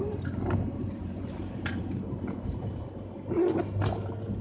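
Car cabin noise while driving on a wet road: steady engine and tyre noise, with a windshield wiper sweeping across the glass near the start. A few short knocks come through, the loudest about three and a half seconds in.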